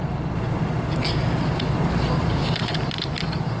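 Small metal clicks and scrapes of pliers prying open the wire loop of a mousetrap's snap lever: a handful of light ticks, bunched near the end, over a steady low hum.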